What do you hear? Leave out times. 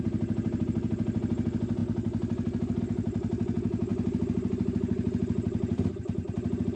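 Yamaha WR125X's single-cylinder four-stroke engine idling steadily with a rapid, even putter.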